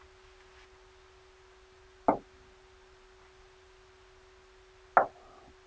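Two short knocks as cubes of small magnetic balls are set down on a hard tabletop, one about two seconds in and one about five seconds in, over a faint steady tone.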